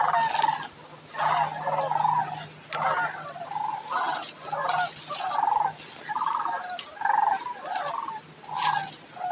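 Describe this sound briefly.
A flock of sandhill cranes calling overhead.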